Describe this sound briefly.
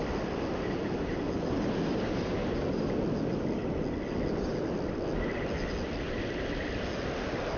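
Wind buffeting the microphone over breaking surf: a steady, loud rumble and hiss, with a thin high tone that comes and goes several times.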